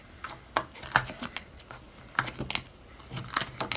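Clear plastic Huggies wipes-container lids being flipped open one after another on a plastic sheet protector: a string of light, irregular plastic clicks and taps, some coming in quick little clusters.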